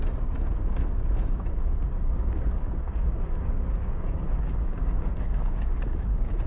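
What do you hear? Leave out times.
Four-wheel-drive vehicle driving on a gravel dirt road: a steady low rumble of engine and tyres, with scattered crackles of gravel and small rattles throughout.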